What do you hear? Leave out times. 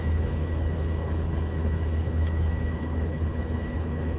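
Jet airliner cabin noise in flight: a steady, loud, deep rumble of engines and airflow.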